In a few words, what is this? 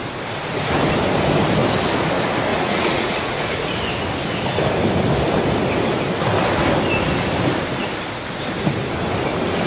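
ocean waves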